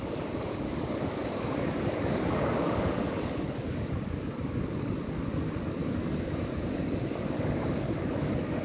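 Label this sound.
ocean waves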